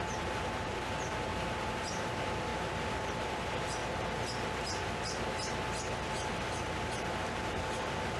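Steady hiss of room and microphone noise with a faint constant hum-like tone, and a run of short, faint, high-pitched ticks, about three a second, in the middle.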